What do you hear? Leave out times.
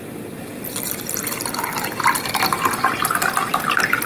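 Water poured from a glass measuring cup into a small stainless steel saucepan of sugar and lemon peel, splashing and trickling.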